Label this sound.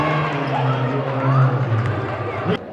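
buzzer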